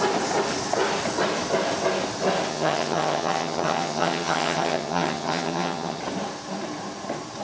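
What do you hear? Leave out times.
Baldwin steam locomotive (Hawaii Railway No. 5) running along the track, with a steady hiss of steam and rhythmic exhaust chuffs.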